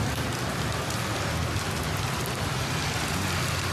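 Steady heavy rain falling on the street and pavement, an even hiss with scattered drop ticks.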